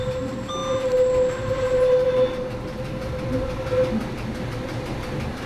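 Metre-gauge electric motor coach running on a steep downgrade, heard from the cab: a steady whine over the low rumble of the wheels on the track, with a brief squeak about half a second in.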